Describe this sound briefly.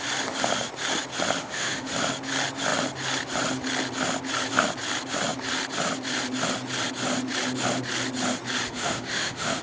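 Bow drill in use: the wooden spindle grinds in a notched wooden hearth board as the bow is sawed back and forth in a quick, steady rhythm.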